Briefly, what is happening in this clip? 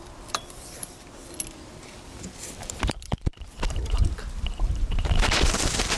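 Handling noise on the camera's microphone.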